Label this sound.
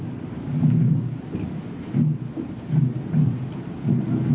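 drum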